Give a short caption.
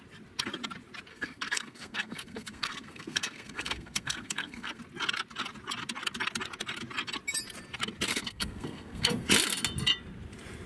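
Hand socket ratchet clicking in short runs of strokes, with clinks of metal on metal, as the U-bolt nuts clamping the rear leaf spring to the axle are tightened.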